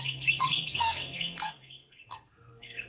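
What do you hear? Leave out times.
Pet parrot chattering.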